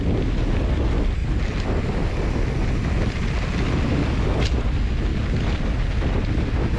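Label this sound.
wind noise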